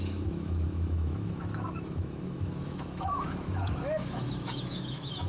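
Toyota Sienta minivan's engine idling with an uneven low rumble while the car stands on a steep hairpin climb, just before it pulls away. Brief voice calls come through about two and a half to three and a half seconds in, and a high wavering tone runs over the last second and a half.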